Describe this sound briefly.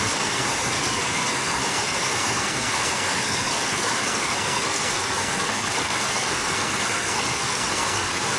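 Steady rush of flowing water from a mountain valley stream, an even hiss that holds at the same level throughout.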